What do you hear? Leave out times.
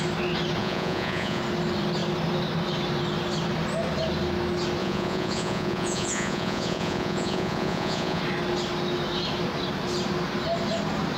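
Small birds chirping on and off, short high calls scattered throughout, over a steady low mechanical hum.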